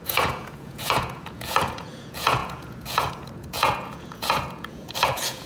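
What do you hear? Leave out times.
Chef's knife chopping crosswise through a scored onion half on a wooden cutting board, dicing it.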